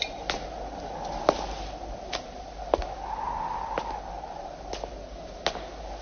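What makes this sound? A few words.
room ambience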